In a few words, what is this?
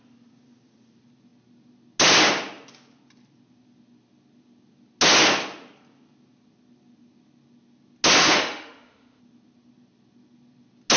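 carbine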